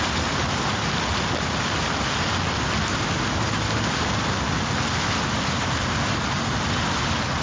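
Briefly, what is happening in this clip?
Five fountain jets splashing steadily into a shallow basin.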